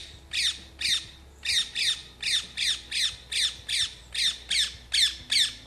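Rose-ringed parakeet calling over and over: short, shrill calls, each falling in pitch, about two or three a second, with one brief pause about one and a half seconds in.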